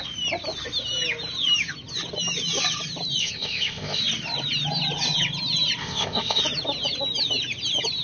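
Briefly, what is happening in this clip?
A flock of young chickens peeping continuously in a high chorus of short calls.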